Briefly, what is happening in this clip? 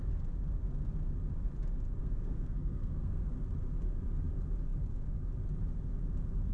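Cabin noise of a Perodua Myvi 1.5 H hatchback on the move: a steady low rumble of engine, tyre and road noise.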